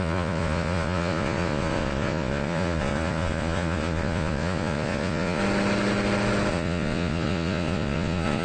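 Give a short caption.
Powered parachute engine and propeller running steadily in flight, its note held level.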